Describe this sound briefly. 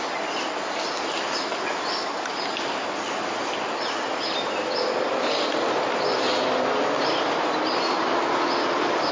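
Outdoor ambience.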